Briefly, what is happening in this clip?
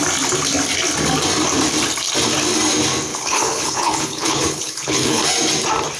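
Water running from a bathtub spout into the tub and down the drain, a steady rush, while a drain-snake cable is worked through the overflow opening.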